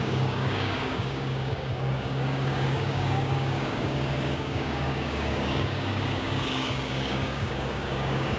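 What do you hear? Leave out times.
Engines of several combine harvesters running together in a steady low drone, with no clear crashes.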